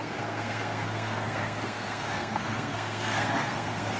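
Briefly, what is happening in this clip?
Motorboat engines running with a steady hum over the rushing wash of their wakes breaking on the water.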